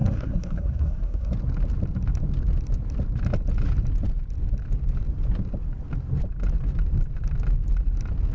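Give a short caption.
A car coasting with its engine off, heard from inside the cabin: a low rumble of tyres on the road with many short knocks and rattles from the suspension, a strong noise coming from the rear of the car.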